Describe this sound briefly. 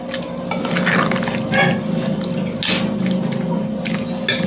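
Spoon clinking and scraping against a small bowl as tofu sisig is stirred with mayonnaise, in short irregular knocks, over a faint steady hum.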